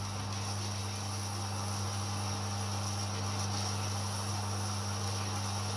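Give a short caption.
Horizontal metal-cutting bandsaw running and cutting through steel plate: a steady motor hum with blade noise, unchanging throughout.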